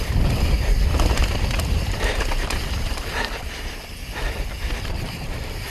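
Downhill mountain bike ridden fast over a dirt trail, heard from a camera on the bike: a steady low rumble of wind and tyres with frequent rattles and knocks from the bike over bumps.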